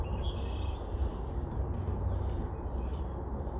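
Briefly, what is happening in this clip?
Outdoor background: a steady low rumble of wind on the microphone, with faint bird calls in the distance.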